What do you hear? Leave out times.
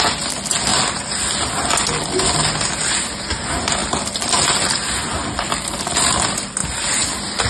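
Hands squeezing and pressing a pile of carved soap shavings, the brittle flakes crunching and crackling in dense, continuous clicks.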